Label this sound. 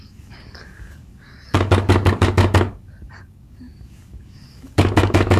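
door knocking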